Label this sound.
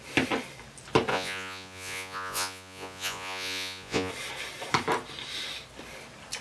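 fork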